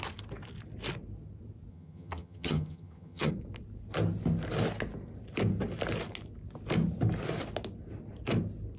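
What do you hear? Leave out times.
Glossy slime with clay and glitter mixed in being pressed and stretched by hand, giving a series of sharp sticky pops and squelches.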